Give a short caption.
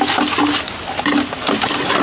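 Hollow bamboo tubes knocking and clattering against each other and the stump as they are hung up by their cord.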